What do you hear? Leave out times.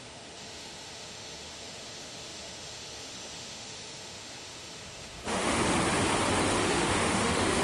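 Shallow creek rapids, water rushing over rocks.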